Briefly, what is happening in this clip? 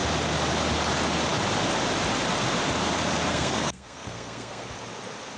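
Rushing water of a rocky mountain creek running over white-water rapids between boulders.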